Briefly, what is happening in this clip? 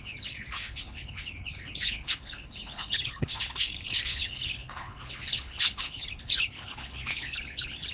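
Budgerigars chattering: a continuous stream of quick chirps, squeaks and warbling trills with no pause.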